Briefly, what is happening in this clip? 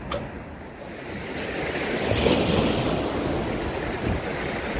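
Sea surf washing against the shore in slow swells, with wind on the microphone.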